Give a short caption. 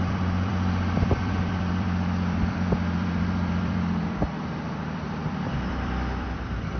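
Engine and road noise heard from inside a slowly moving vehicle: a steady low drone whose pitch shifts up and down as the vehicle speeds up and slows.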